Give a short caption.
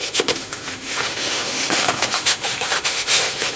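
Paper rustling with small irregular taps and scrapes as hands handle a paper tag and slide it into a junk journal page.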